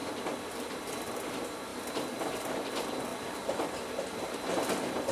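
Bombardier CITYFLO 650 rubber-tyred automated metro car running along an elevated guideway, heard from inside the car: a steady running rumble with scattered clicks, growing a little louder and busier near the end.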